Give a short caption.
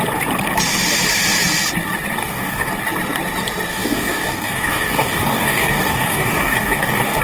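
Scuba divers breathing underwater through regulators.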